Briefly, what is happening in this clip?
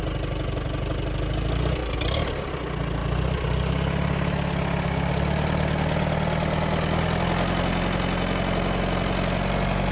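1948 Allis-Chalmers C tractor's four-cylinder overhead-valve engine starting without choke and running steadily.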